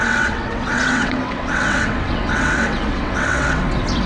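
A crow-family bird calling five harsh caws in an even series, each a little under half a second long and about three quarters of a second apart.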